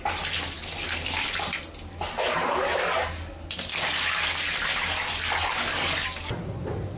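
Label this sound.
tyre washing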